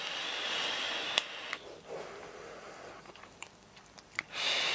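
Long draws on an e-cigarette: air hissing through the atomizer as the coil fires, with a couple of sharp crackles. A quieter breath out follows, and a second draw starts about four and a half seconds in.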